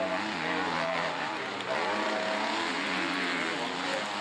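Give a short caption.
Enduro motorcycle engines revving hard, their pitch rising and falling again and again as the throttle opens and closes, with more than one bike heard at once.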